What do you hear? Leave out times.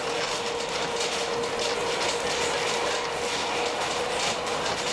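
Heritage train on the narrow-gauge Roslagsbanan running along the track: a steady rolling rumble and rail noise with a constant whine held throughout.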